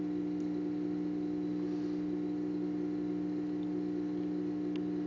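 Steady electrical hum with a few faint ticks, from the equipment running a stainless-steel-plate hydroxy (HHO) electrolysis cell at about 16 amps.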